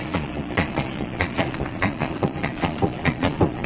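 Rapid, irregular metal clicks and knocks from hands and a tool working on a disc brake caliper, about three to five a second, over a steady low hum.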